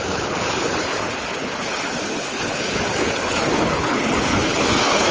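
Ocean surf washing up on the beach: a steady rush of breaking waves.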